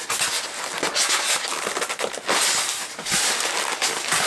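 A tight-fitting styrofoam cooler lid being worked loose by hand: irregular foam-on-foam scraping and rubbing, with scattered sharp clicks.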